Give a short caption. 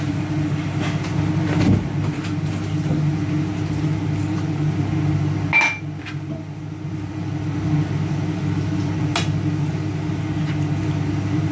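Steady hum of a kitchen appliance's electric motor, with a few light knocks and clicks.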